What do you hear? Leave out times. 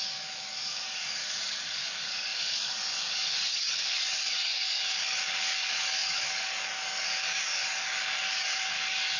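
MD902 Explorer helicopter's twin turboshaft engines running on the ground during start-up: a steady whine over a loud, rushing hiss that swells and eases slightly.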